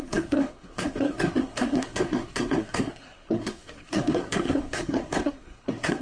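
Plastic vegetable slicer being handled on a worktop: an uneven run of knocks and scrapes, two or three a second.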